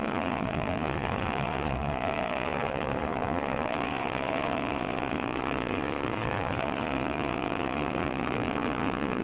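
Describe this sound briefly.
Yamaha XT250's air-cooled single-cylinder four-stroke engine running under way, its pitch falling and rising with the throttle and gear changes. It runs over a steady rush of wind and road noise on the on-board microphone.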